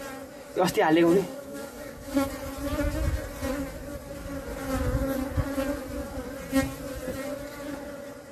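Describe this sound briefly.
Honey bees buzzing around the entrance holes of a log hive, a steady hum.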